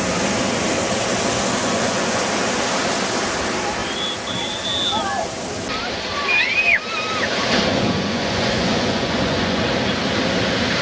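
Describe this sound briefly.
Surf breaking and washing in the shore break, a steady rushing noise.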